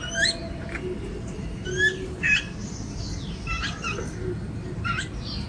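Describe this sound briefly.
Babblers calling.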